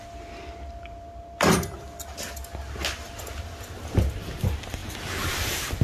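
A sharp click about one and a half seconds in, then scattered softer clicks and knocks and a brief soft rushing noise.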